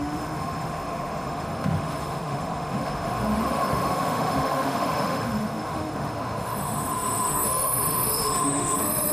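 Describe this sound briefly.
Iveco garbage truck's diesel engine running and revving up and down as it moves between stops, growing louder as it draws near.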